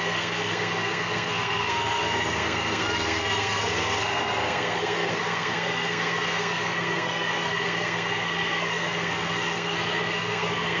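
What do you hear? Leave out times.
Excavator diesel engines running steadily under load as they haul a fishing boat up the slipway.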